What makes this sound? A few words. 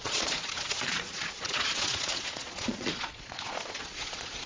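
magazine pages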